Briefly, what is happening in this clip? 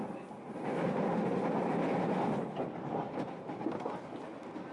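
Running noise heard from inside a JR Kyushu 305 series electric train's motor car as it travels along the track, with wheel and rail noise throughout.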